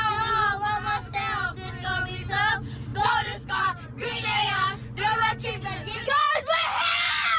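Children singing loudly together in a car, over a steady low hum that cuts off suddenly about six seconds in. Near the end one voice rises into a long, loud high note.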